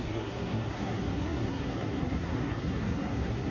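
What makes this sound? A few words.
train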